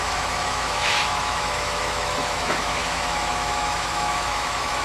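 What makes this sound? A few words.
film projector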